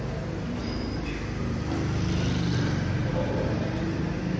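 Steady low rumble of background noise in a sports hall, swelling slightly midway, with a few faint taps.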